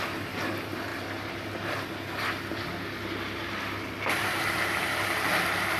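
Chicken curry sizzling in oil in a stainless-steel kadai while a wooden spatula stirs and scrapes through it; the curry has cooked down until its oil has separated. The sizzle grows louder about three and a half seconds in.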